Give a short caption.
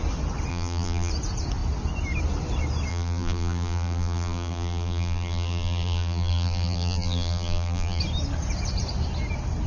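Mallard ducks, a drake and a hen, quacking over a steady low rumble, with small birds chirping in high trills in the background.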